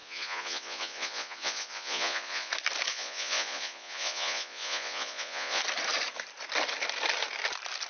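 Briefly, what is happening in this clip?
Dry palm leaves crinkling and rustling without a break, a dense crackly noise.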